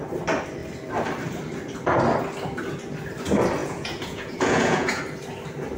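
Metal cookware being handled on a gas stove: two sharp knocks with a brief ring, about two and a half seconds apart, as pots and a kettle are set down on the burner grates, with lighter clatters between.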